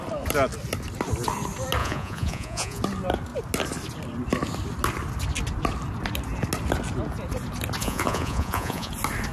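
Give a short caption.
Pickleball paddles hitting the ball: sharp pocks at irregular intervals, from this court and the courts around it, over background voices.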